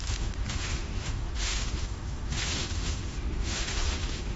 path of seasons, july meadow, piramida - tall grass, mown meadow, walking with naked feets